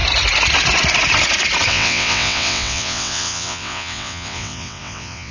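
Electric motor and gear train of a radio-controlled rock crawler whirring as it crawls up a rock slab, fading steadily.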